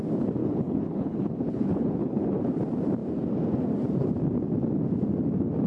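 Steady wind buffeting the microphone aboard a boat under way, a constant low rush mixed with the wash of water.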